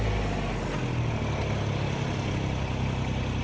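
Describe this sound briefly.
Portable engine-driven irrigation pump running steadily as it draws water from a pond.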